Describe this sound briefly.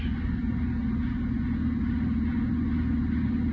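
Steady low hum of running mechanical-room equipment, with scattered faint clicks and rustles from handling wires and tools.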